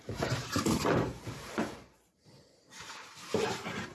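A plastic-wrapped electric contact grill being handled: plastic bag crinkling with a sharp knock about a second in, then a short quiet gap and more rustling and handling near the end.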